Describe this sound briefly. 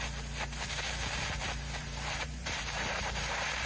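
Air carbon arc gouging with a 5/32 carbon rod.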